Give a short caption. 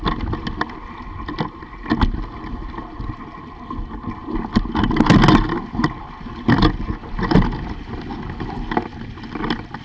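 Sailing dinghy underway: water rushing along the hull and wind buffeting the microphone, with frequent short knocks and clunks from the boat.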